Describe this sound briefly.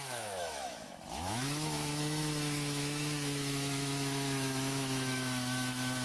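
Stihl MS 170 two-stroke chainsaw running at full throttle, cutting through a log, its pitch sagging under load.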